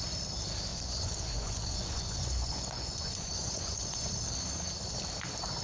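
Night insects chirping in a steady, very high pulsing rhythm, about three pulses every two seconds, over a continuous high trill. A few sharp pops of a wood bonfire crackle through it, one about halfway and one near the end.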